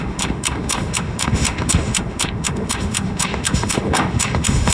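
Clock ticking steadily, about four sharp ticks a second.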